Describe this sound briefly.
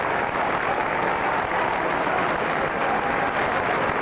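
A large audience applauding steadily for the whole stretch, with some voices calling out over the clapping.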